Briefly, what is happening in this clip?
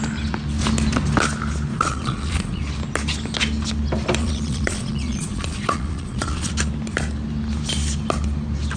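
Pickleball doubles rally.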